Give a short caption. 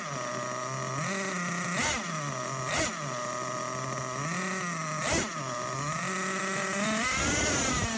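A 1/8-scale RC car's .28 nitro engine idling steadily.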